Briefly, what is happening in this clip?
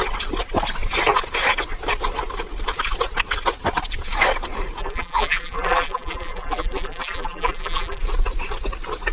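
Close-miked chewing and wet mouth sounds of eating a soft steamed dumpling.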